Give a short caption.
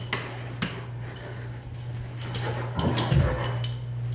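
A Great Dane runs and turns on a tile and carpet floor: scattered sharp clicks and taps of paws and claws.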